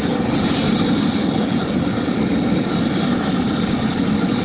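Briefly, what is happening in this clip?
Bell Boeing V-22 Osprey's two Rolls-Royce T406 turboshaft engines and proprotors running steadily during engine warm-up, loud throughout.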